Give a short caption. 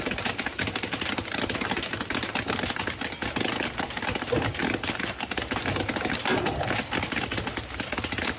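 Rain falling on an umbrella held overhead: a dense, irregular tapping of drops that keeps on steadily.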